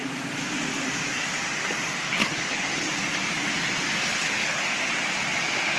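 Infiniti QX56's V8 engine running close by, a steady hum mixed with street traffic noise, with one short click about two seconds in.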